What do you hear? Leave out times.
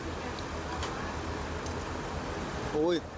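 Steady rush of air with a low rumble from a large metal electric fan blowing toward the microphone.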